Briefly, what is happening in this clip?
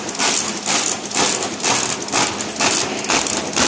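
YH-210C four-colour label printer with die-cutting and laminating stations running: a fast, even rhythm of mechanical strokes over a steady hiss, the machine cycling continuously.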